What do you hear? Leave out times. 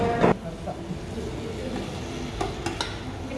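A little water poured into a hot stainless steel pan of frying aubergine, onion and spice powder, hissing and sizzling loudly as it hits the oil.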